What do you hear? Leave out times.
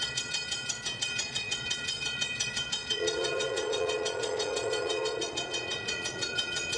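Grade-crossing bells ring steadily while an approaching train sounds its multi-chime air horn in a series of long blasts and a short one.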